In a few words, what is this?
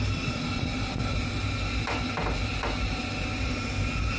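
hum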